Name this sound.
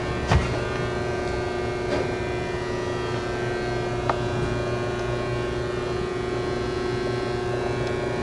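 electrical hum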